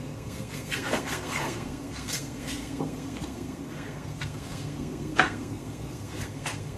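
Kitchen knife cutting through raw pork on a plastic cutting board: soft scrapes and light taps of the blade, with one sharper knock of the blade on the board about five and a half seconds in.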